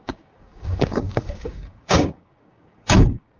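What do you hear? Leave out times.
Car doors on police patrol cars opening and thudding shut: a string of clicks and thumps.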